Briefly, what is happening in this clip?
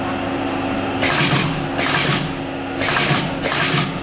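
Wire side lasting machine cycling about twenty times at an uneven pace, each stroke a short noisy burst as it pulls the shoe upper over the side of the last and fastens it with wire, over a steady machine hum.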